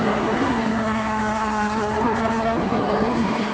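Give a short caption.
Several race car engines revving hard and changing gear together, their notes rising and falling over one another as a pack of touring cars races on a dirt track.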